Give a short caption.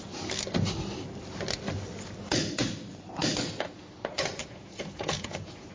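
Torque wrench and socket working around a wheel's lug nuts: a dozen or so sharp, irregular metallic clicks and clacks as each nut is torqued down and the socket is moved to the next one.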